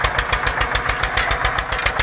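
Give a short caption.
Eicher 242 tractor's diesel engine running steadily under load while pulling a 16-disc harrow through the soil, with a rapid, even beat of exhaust pulses.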